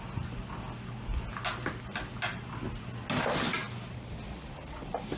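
Lesslie Locke spinner ceiling fan coasting down with the power off, its new-old-stock bearings stiff so that it slows abruptly; faint, with a steady low hum and a thin high tone. A few light clicks come about one and a half seconds in, and a brief louder noise about three seconds in.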